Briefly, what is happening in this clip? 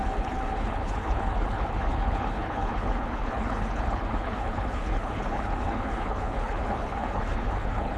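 Car running, heard from inside the cabin: a steady low rumble and road hiss with a faint hum that rises slowly in pitch.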